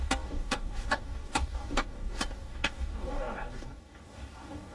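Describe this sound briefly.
Hammer driving nails into a wooden fence rail.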